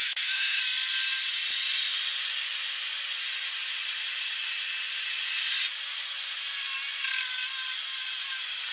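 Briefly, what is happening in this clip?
Turning gouge cutting a spinning wooden blank on a wood lathe in short, irregular hissing passes with brief gaps.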